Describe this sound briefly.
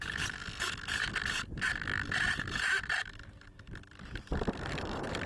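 Handling noise on a model plane's onboard camera microphone: rubbing and knocks as the plane is held.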